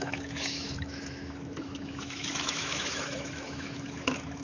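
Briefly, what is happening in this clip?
Homemade liquid fertilizer of soaked vegetable peels is poured through a plastic mesh strainer. The water splashes and trickles through as the scraps catch in the basket.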